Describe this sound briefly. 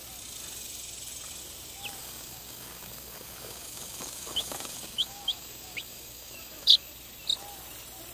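Young domestic chicks peeping: many short, high cheeps, some in quick runs, over a steady outdoor hiss.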